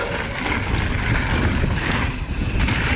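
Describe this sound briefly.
Mountain bike ridden fast down dirt jump lines, heard through a camera on the bike: heavy wind buffeting on the microphone over the rumble of knobbly tyres on packed dirt, rising and falling in loudness with the terrain.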